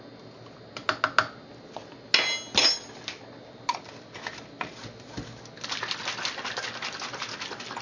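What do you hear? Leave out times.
Metal teaspoon clinking and tapping against glass and plastic containers while baking soda is spooned in.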